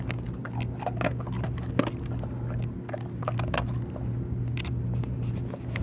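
Standard poodle eating dry kibble from a stainless steel bowl: a run of irregular crunches and clicks as he chews.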